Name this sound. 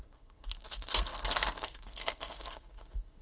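card pack wrapper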